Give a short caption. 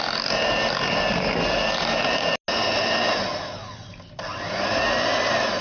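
Electric hand mixer running steadily, its twin beaters whipping a thick ice-cream batter of whipped cream, condensed milk and peanut butter in a glass bowl.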